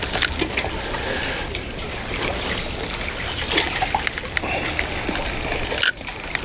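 Water lapping below the pier with wind noise, and small clicks from handling a spinning rod and reel; one sharp click about six seconds in.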